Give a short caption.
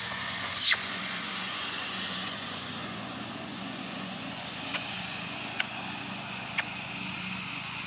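Steady outdoor background noise with a faint low hum, like distant traffic.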